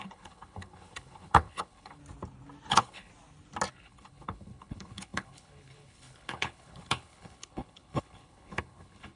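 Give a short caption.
Irregular clicks, knocks and rattles of hands handling a tankless water heater's plastic casing and innards, with metal hand tools and brass fittings set down on a wooden desk.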